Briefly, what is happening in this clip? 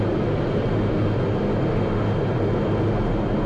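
Single-engine propeller aircraft's engine and propeller running at low power, heard from inside the cockpit, steady with a whine.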